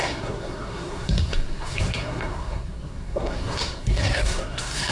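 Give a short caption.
Scattered sharp clicks and knocks of a small brass floor-mounted door stop and its screw being handled and set down on a ceramic tile floor over a freshly drilled hole, with a faint steady low hum underneath.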